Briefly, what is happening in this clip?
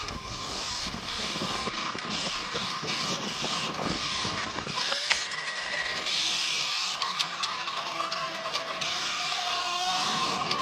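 Sur-Ron X electric dirt bike on the move: the electric motor's whine over a rush of wind on the microphone, with light clatter.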